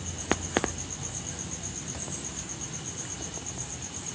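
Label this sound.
cricket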